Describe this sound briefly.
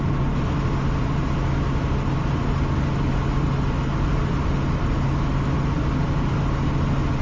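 Helicopter in flight: a steady, loud drone of engine and rotors, a strong low hum under an even rushing noise, unchanging throughout.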